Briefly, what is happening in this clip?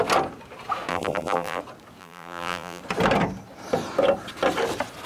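Plastic grille of a 2011 Chevy Silverado knocking and scraping against the truck's front end as it is pushed into place to line up its bottom mounting tabs: irregular clicks, knocks and rubs.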